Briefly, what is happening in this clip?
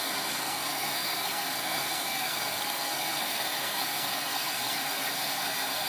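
Dremel rotary tool running steadily while its thin bit cuts away the plastic of a DS1216 chip socket, together with the constant rush of a dust-extraction vacuum hose held at the work.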